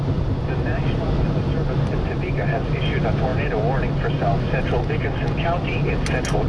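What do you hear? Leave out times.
NOAA Weather Radio alert for a tornado warning.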